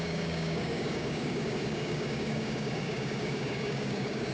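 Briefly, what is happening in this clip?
Sport motorcycle engine heard from on board, running at mid revs under throttle with wind rushing past. Its pitch swells and drops several times as the rider rolls the throttle on and off and changes gear through the bends.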